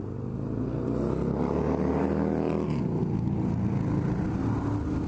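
Honda XR125's single-cylinder four-stroke engine accelerating, its pitch rising, then dropping at a gear change about two and a half seconds in and climbing again more slowly. The exhaust is loud, blowing through a series of holes in the silencer.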